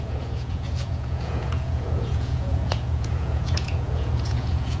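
Light scraping and small crackling clicks as a blade slices old, oil-soaked electrical tape off a car wiring harness, over a steady low hum.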